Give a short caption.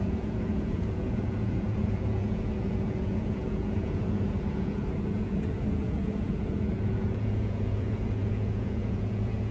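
New Holland combine harvester running, heard from inside its cab: a steady, even machine drone with a constant low hum.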